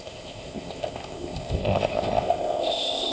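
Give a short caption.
Scuba diver breathing through a regulator underwater.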